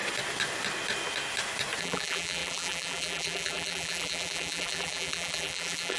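Working cocker spaniel bitch panting just after giving birth, an even run of short breaths about four a second. Her owner takes the panting as a sign that another puppy may still be waiting to come.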